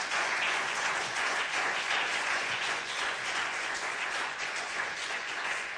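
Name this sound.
audience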